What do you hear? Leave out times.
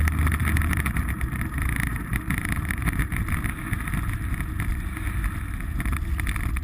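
Polaris RZR side-by-side's engine running steadily as it drives along a dirt track, a loud, continuous low drone.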